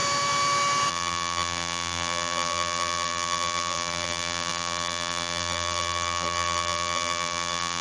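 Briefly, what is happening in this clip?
CNC router spindle running with a steady high whine as its 6 mm end mill engraves 3 mm acrylic, the pitch dipping slightly now and then as the cutter bites.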